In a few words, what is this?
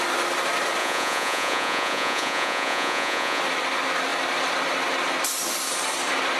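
sawmill machinery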